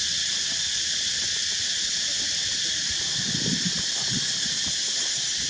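Steady, unbroken high-pitched drone of an insect chorus, with a few soft low thuds about three and a half seconds in.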